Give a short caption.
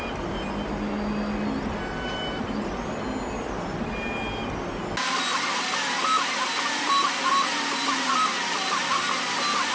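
iDraw 2.0 pen plotter's stepper motors whining as they drive the pen carriage along each line.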